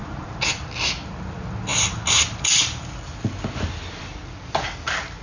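Aerosol lubricant can sprayed into an open combination padlock's wheel pack in several short hisses during the first three seconds, with a few shorter bursts near the end and light clicks of the lock's parts in between.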